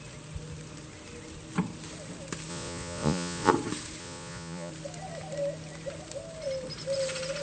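Metal tongs clacking a few times against the grill grate and T-bone steaks as they are moved, over the faint sizzle of the steaks cooking. From about halfway there is a low, wavering call.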